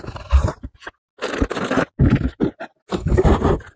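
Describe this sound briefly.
A cardboard box and its packaging being handled and opened.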